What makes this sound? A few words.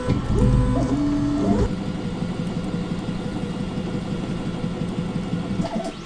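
3D printer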